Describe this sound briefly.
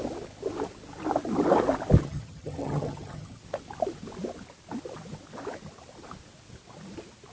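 Kayak paddle strokes.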